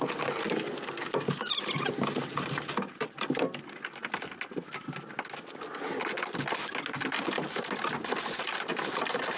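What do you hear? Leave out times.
Dense, irregular clicking and knocking of plastic trim panels, clips and fasteners being worked loose by hand and with tools.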